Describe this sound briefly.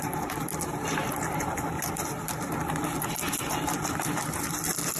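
A lop-eared rabbit chewing fresh cilantro stems.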